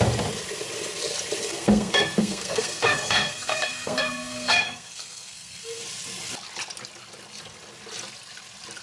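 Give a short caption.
Kitchen tap running hard into a stainless steel sink.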